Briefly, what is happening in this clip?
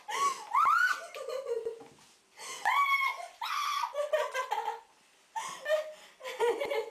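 People giggling and laughing in repeated bursts, with high-pitched squealing rises and short pauses between bursts.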